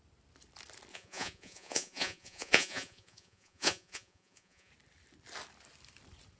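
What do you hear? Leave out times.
Glossy slime being squeezed, stretched and pressed by hand, crackling and popping in irregular clusters of sharp clicks, with short quiet pauses between handlings.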